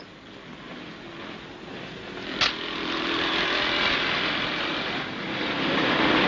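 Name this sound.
vehicle engine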